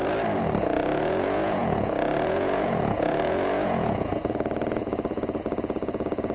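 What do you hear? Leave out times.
Single-cylinder four-stroke engine of a KTM 250 EXC-F dirt bike running, freshly rebuilt top end being run in. It is revved up and down over and over.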